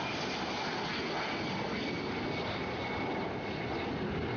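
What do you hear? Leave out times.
Airbus A320's twin jet engines at taxi power: a steady rush with a high whine that slowly falls in pitch.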